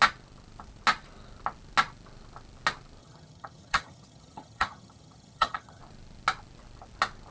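Sharp ticking clicks at a fairly steady pace of about one a second, with fainter ticks between them.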